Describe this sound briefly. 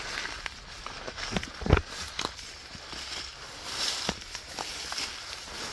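Footsteps crunching and rustling through dry leaf litter and undergrowth at a walking pace. There are a few sharper snaps or knocks along the way.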